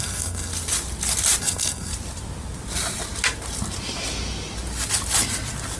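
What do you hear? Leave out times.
Plastic cling film crinkling faintly as hands press it down and pull it into creases over wet watercolour paper.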